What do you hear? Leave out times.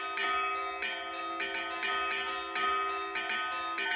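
Church bells rung in a fast repique: the clappers are pulled on ropes to strike a small and a larger bell in quick succession.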